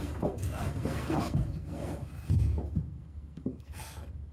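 Exercise mat being carried off and put down: scuffs and handling noises, with a soft thump about two and a half seconds in and a brief rustle a second later.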